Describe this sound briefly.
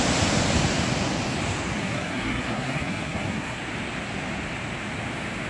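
Ocean surf breaking and washing over shoreline rocks.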